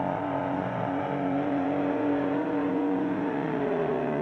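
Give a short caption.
Engine of a super modified 4x4 Ford pulling truck at full throttle dragging the weight-transfer sled.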